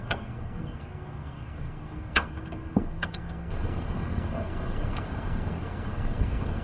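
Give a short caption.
Hand tools clinking against engine parts, a few sharp metallic clicks spread out, over a steady low background hum.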